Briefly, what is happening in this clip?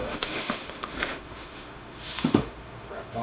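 Cardboard speaker boxes being handled: flaps rustling and scraping.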